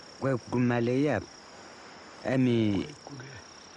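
A man speaking in the Sambia language in short phrases with pauses, over a steady high-pitched drone of insects.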